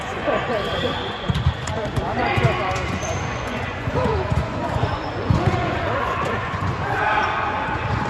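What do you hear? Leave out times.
Indoor volleyball play: sharp smacks and thuds of the ball being hit and dropping on the court at irregular moments, with several players' voices calling and chatting.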